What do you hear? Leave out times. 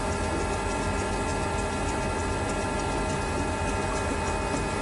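Endodontic motor handpiece driving a NiTi rotary file in a 90-degree back-and-forth swing at 100 rpm.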